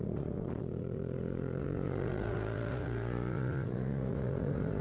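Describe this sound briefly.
Kawasaki Z125 Pro's 125cc single-cylinder engine running under the rider, its pitch rising and falling repeatedly as the throttle opens and closes through the gears.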